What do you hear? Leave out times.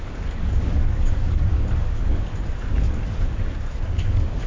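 Steady rain falling on a roof.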